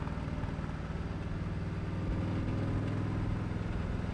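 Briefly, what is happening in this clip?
2020 Harley-Davidson Sport Glide's Milwaukee-Eight 107 V-twin running through a Dr. Jekill & Mr. Hyde aftermarket exhaust while riding at road speed. The engine note holds steady with a few steps in pitch as the throttle and gears change.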